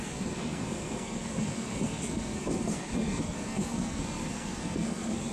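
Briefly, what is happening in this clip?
Express passenger train running at speed, heard from the open doorway of a coach: a steady running noise from the wheels and track, with wheels clicking over rail joints now and then.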